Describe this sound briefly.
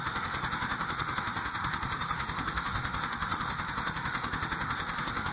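Petter-type stationary diesel engine running a tubewell pump, going steadily with a rapid, even beat.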